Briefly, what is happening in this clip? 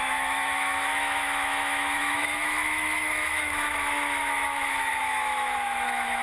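Honda CBR1000RR's inline-four engine through a full Akrapovic exhaust, running hard at track speed with wind rush.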